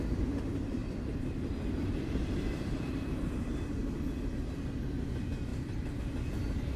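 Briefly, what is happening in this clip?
Double-stack intermodal freight train's container well cars rolling past on steel wheels: a steady, loud low rumble of wheels on rail.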